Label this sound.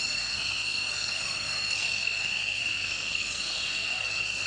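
jet, helicopter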